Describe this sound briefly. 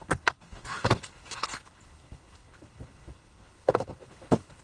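Food-preparation handling sounds: about a dozen separate taps, knocks and short scrapes, spread irregularly, from thin crepes, a basting brush, a glass jug and bowls being handled over a wooden board.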